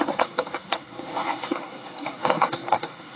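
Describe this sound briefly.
Fingers picking and scratching at the taped flaps of a cardboard shipping box.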